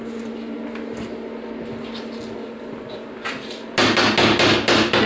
Neustadt-Süd, Köln, Deutschland - cologne, kyllstraße. metal workshop
Inside a metal workshop. The sound of steps, preparation of tools, switch on of an electric engine, the engine fan and the sound of velving and hammering metal.
soundmap nrw - social ambiences and topographic field recordings